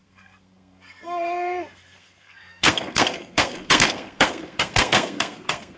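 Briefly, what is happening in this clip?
A flock of geese honking overhead, with one louder call just before the shooting.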